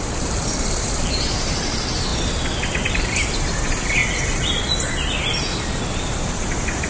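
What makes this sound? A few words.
nature ambience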